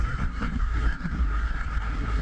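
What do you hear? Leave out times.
Yamaha XT660X single-cylinder engine running through Leo Vince aftermarket exhausts while riding, heard from a bike-mounted camera. The engine note rises and eases with the throttle, with wind noise and scattered clicks and rattles.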